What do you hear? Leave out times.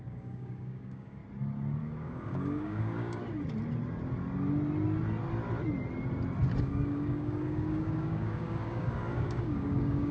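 Nissan GT-R's twin-turbo engine, heard from inside the cabin, accelerating hard from about 20 mph toward 156 mph. The engine note climbs through each gear and drops at four upshifts, the gears lasting longer as speed builds, over loud wind and road noise.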